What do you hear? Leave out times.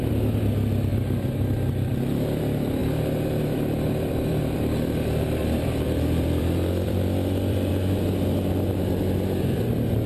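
Engine of a small off-road vehicle running under load along a rough dirt trail, its pitch rising and falling with the throttle.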